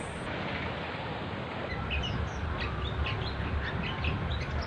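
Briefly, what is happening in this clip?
Fast-flowing river water rushing steadily, with a songbird's short whistles and chirps repeated over it throughout.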